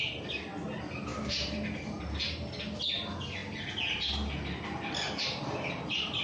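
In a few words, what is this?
conure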